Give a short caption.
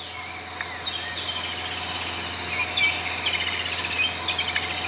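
Steady buzzing of insects with birds chirping now and then, a bush ambience.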